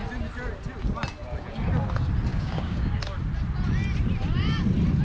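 Several high-pitched children's voices calling and chattering, with wind rumbling on the microphone.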